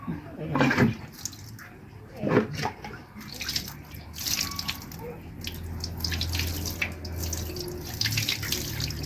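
Water splashing and dripping off a wet kitten during its bath, in irregular short splashes.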